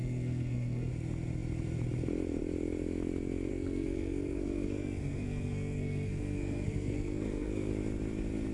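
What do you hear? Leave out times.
Suzuki GSX-R125's single-cylinder engine, fitted with an aftermarket muffler, heard from the rider's seat while riding. The revs climb in each gear and drop sharply at the gear changes, several times over.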